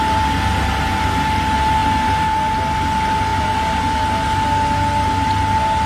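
Roots truck-mounted road sweeper on an Eicher chassis running while its rotating side brush sweeps the street: a steady machine noise with a low rumble and a constant whining tone.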